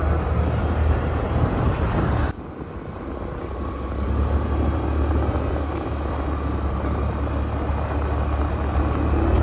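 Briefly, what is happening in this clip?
A motorcycle engine running steadily as it is ridden along a road, with wind and road noise.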